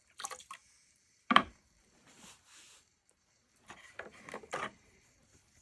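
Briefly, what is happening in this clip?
Electric potter's wheel humming steadily.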